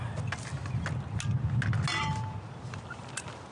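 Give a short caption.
A cooking utensil clinking against a steel pot.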